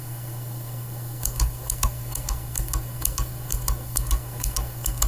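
Aristotle clicky mechanical keyboard switch pressed and released repeatedly. From about one and a half seconds in it gives sharp clicks in close pairs, roughly two pairs a second.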